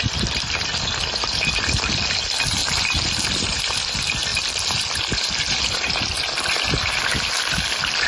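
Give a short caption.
Chicken pieces sizzling and crackling in hot oil in a black iron wok, a steady dense hiss.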